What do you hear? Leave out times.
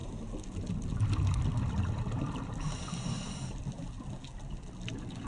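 Scuba diver breathing through a regulator, heard underwater.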